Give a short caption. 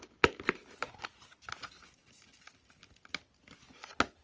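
Small plastic toy containers handled and opened, with irregular clicks, rattles and scraping as beads and sprinkles are shaken out of them. The sounds come in clusters, with two short quiet gaps.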